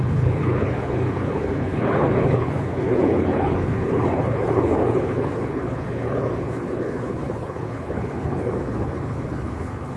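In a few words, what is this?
aircraft engine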